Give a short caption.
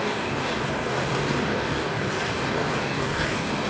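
Freight train of steel coal cars rolling past close by: a steady, loud noise of steel wheels running on the rails.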